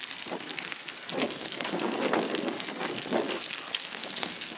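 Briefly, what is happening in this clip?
Steady rain falling, heard as an even hiss.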